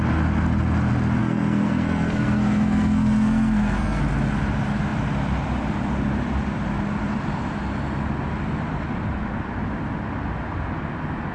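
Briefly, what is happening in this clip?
Road traffic at a busy junction: cars passing.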